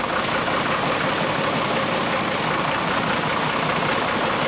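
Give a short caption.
Loader backhoe tractor's engine running steadily at idle.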